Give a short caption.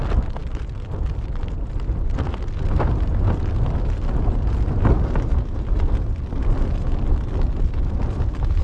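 Strong wind buffeting the microphone and tent, a heavy steady rumble, with light rain tapping on the tent fabric in scattered sharp pats.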